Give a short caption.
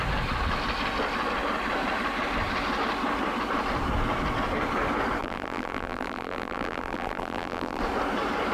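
Heritage diesel-electric locomotives heading a train slowly towards the listener, their engines droning steadily with wheels running on the rails.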